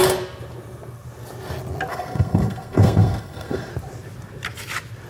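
Handling knocks from a switched-off belt floor sander: a sharp clack with a brief ring just after the start, then a duller knock about two and a half seconds in, with a few faint ticks between.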